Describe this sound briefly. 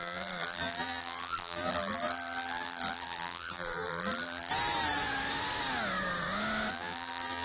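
FPV racing quadcopter's electric motors whining as it flies, the pitch swooping up and down with the throttle.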